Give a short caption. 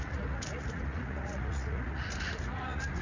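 Steady low rumble of a Qantas Airbus A380-841's four Rolls-Royce Trent 970 engines as the jet climbs away after takeoff, with indistinct voices in the background.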